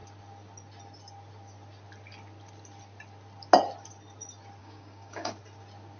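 Hand mixing moist wheat flour in a glass bowl for chapati dough: faint rubbing and squishing, with a sharp clink against the glass bowl a little past halfway through and a softer knock later.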